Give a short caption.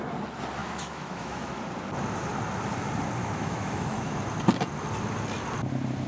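Steady road traffic noise.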